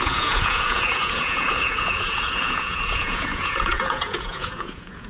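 A spinning reel's drag whining steadily as a hooked shark pulls line off. A few sharp clicks come about three and a half seconds in.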